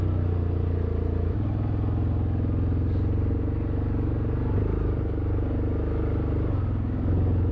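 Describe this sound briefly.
ATV engine running steadily as the four-wheeler is ridden along a trail.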